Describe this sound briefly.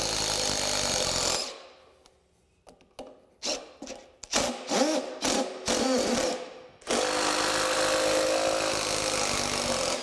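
DeWalt Atomic compact impact driver hammering as it backs long screws out of a wooden beam.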